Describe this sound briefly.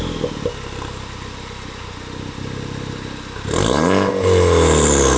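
Ford Focus ST mk3's 2.0 EcoBoost turbocharged four-cylinder, heard from behind through a non-resonated turbo-back exhaust.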